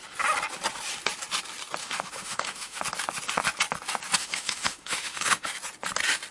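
Utility knife blade sawing and scraping through a stiff black engine-bay side cover in rapid, irregular strokes, starting about half a second in. The blade is barely cutting; the cover is surprisingly hard.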